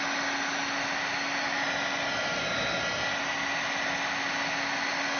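Remington hair dryer running steadily on its high fan setting with low heat: an even rush of air over a steady low motor hum.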